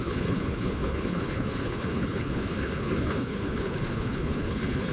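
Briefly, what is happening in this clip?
A steady rushing noise with a low rumble underneath, unbroken and unchanging throughout.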